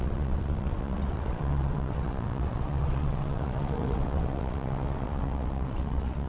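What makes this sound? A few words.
road traffic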